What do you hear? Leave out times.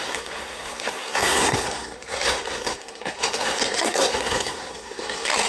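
Thin plastic bags crinkling and rustling as they are handled and pulled open.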